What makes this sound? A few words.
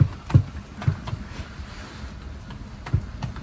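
knocking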